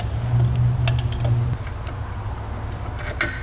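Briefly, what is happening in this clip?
A few light tool clicks.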